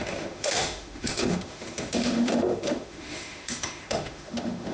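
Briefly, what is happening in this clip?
Pliers twisting steel wire tight around screw heads: irregular metallic clicks and scrapes, about a dozen sharp ones, with quieter rubbing in between.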